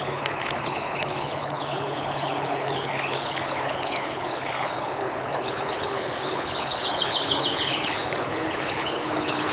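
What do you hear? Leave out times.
Outdoor waterside ambience.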